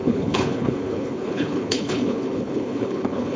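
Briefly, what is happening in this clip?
A farrier's metal tools sharply clinking against a horseshoe and hoof during shoeing, about five separate, irregularly spaced strikes.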